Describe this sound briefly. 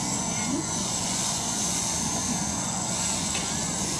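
Motors and propellers of two radio-controlled paramotor models flying overhead, a steady high whine that wavers slightly in pitch as they pass.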